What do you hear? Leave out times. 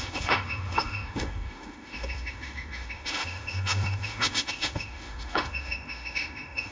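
Kitchen knife cutting through a peeled baby jackfruit on a plastic chopping board, with small scraping clicks.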